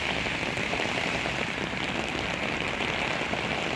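Rain falling on an umbrella held over the microphone: a steady, dense patter with no let-up.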